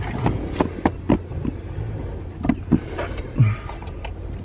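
Scattered light clicks and knocks inside a car cabin, over a low steady hum.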